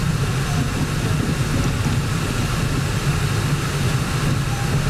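Car driving along a dirt road, heard from inside the cabin: a steady low engine hum with tyre and road noise.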